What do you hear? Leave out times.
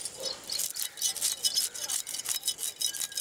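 A large curved metal blade scraping the scales off a whole rohu fish: a fast, dense run of crisp scratches and clicks as the scales flake off.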